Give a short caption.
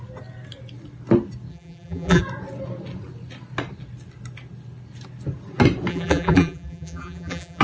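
Tableware clinking and tapping during a meal.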